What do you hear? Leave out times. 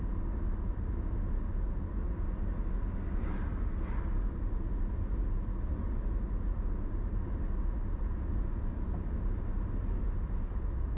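Steady low rumble of a car's engine and tyre road noise heard inside the cabin while driving.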